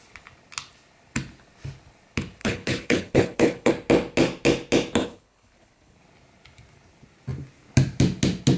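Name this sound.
tapping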